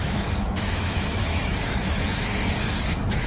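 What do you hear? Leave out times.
Aerosol can of 2K clear coat spraying a coat onto a plastic headlight lens.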